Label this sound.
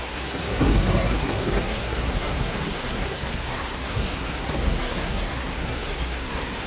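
thunderstorm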